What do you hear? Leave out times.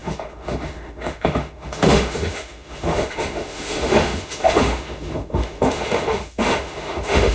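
Long cardboard shipping box being handled and shifted on a bed, with rustling of cardboard and bedding and a few sharp knocks.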